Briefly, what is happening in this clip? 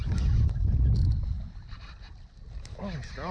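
Heavy, irregular low rumble of wind and clothing rubbing against a chest-mounted camera's microphone.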